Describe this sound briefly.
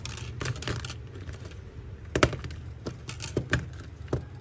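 Old Samsung mobile phone and small tools being handled on a work surface: irregular sharp clicks, clinks and scrapes of hard plastic and metal over a low steady hum.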